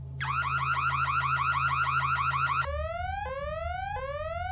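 Sci-fi alert alarm aboard a space train: a rapid warbling tone for about two and a half seconds, then a tone that sweeps upward again and again, about every 0.7 s, over a steady low hum. It is the alert for a newly detected dimensional rift.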